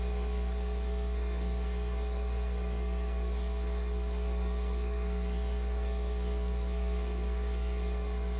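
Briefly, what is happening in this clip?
Steady electrical mains hum, a low drone with a buzzy stack of overtones, unchanging throughout.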